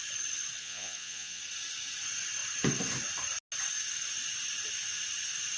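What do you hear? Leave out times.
Steady high-pitched hiss of background noise.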